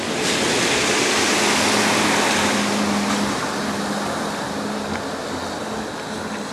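A vehicle driving past on a wet city street: tyre and engine noise swells over a couple of seconds and fades again, with a low steady engine hum at its loudest.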